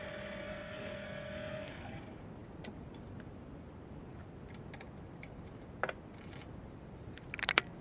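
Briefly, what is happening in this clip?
Proxxon PD 250/E mini lathe running steadily with a steady whine.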